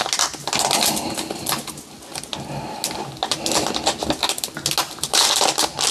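Foil trading-card pack wrapper being handled: a run of light clicks and crinkles, quieter about two to three and a half seconds in, then louder crinkling near the end as the pack is worked open.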